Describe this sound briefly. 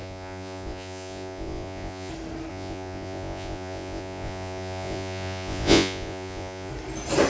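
Historic electric tram running on the track.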